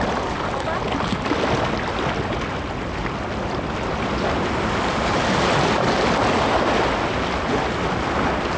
Gushan District, Kaohsiung - The waves move
Sound of the waves, Beach
Zoom H2n MS+XY
Kaohsiung City, Taiwan, 22 November 2016, 14:31